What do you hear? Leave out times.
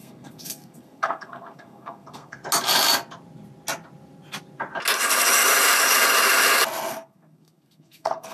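Steel lathe chuck jaws and chuck key being handled as a workpiece is mounted in a three-jaw chuck.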